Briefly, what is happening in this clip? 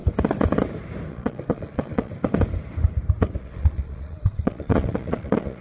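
Aerial fireworks shells bursting overhead, a steady barrage of sharp bangs in quick runs with only brief lulls between them.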